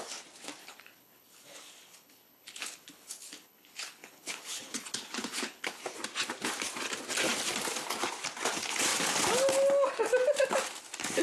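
Pit bull tearing and chewing a cardboard box: separate rips and crunches of cardboard at first, building to loud, almost continuous ripping in the second half. A short pitched whine-like sound comes about eight and a half to ten and a half seconds in.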